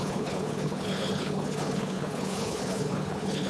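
Steady low hum and hiss of restaurant kitchen equipment, with soft scraping as risotto is pushed from a steel sauté pan onto a plate.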